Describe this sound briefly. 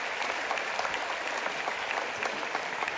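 Audience applauding: many people clapping, loud and steady.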